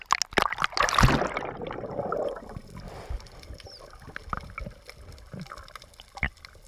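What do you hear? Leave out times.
Water gurgling and sloshing around a camera held underwater on a coral reef, with many sharp clicks throughout.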